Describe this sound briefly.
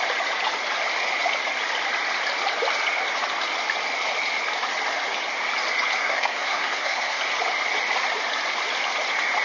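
A small stream flowing and babbling steadily. A continuous chorus of frogs sits over it as an unbroken high band.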